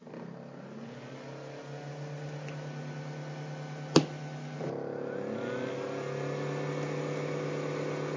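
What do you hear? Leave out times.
Homemade ultrasonic misting 3D-print polisher starting up: a couple of clicks.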